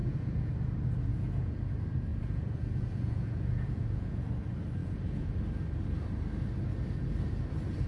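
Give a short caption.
Freight train passing close by.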